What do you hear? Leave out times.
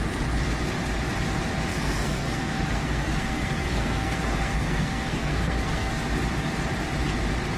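Onion fritters (pyaji) deep-frying in hot oil in a wok, a steady sizzle, with a faint steady whine underneath.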